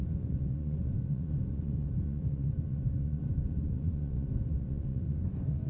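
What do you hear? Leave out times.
Cabin noise of a Boeing 737-700 climbing after takeoff.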